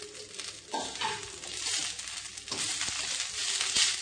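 Curry leaves frying in a steel kadai while they are stirred, giving a steady high hiss with fine crackling all through.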